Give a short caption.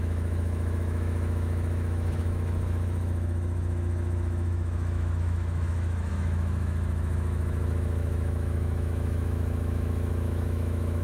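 Scania V8 truck engine with an open, straight-through exhaust pipe, heard from inside the cab while driving: a deep, steady engine note.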